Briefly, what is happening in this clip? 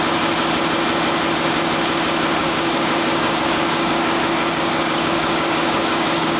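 Steady, loud machinery din of a ship's engine room: running engines or generators with a constant low hum and mechanical noise.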